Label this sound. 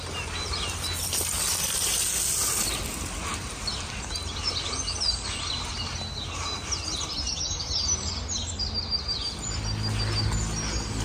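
bird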